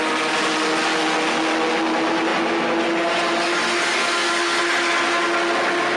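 The engines of a pack of historic racing cars, running together as a steady, loud blend of several engine notes as the field streams past in a line.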